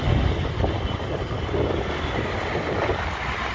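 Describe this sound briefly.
Steady road and traffic noise from a moving vehicle, with wind gusting on the microphone.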